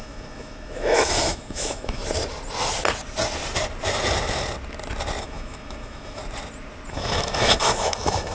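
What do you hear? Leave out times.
Metal tweezers and fingers handling a small wooden kit part on a cutting mat: scraping and rubbing in several stretches, with a few sharp clicks.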